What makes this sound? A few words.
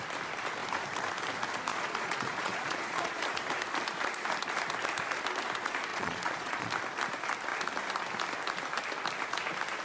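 applause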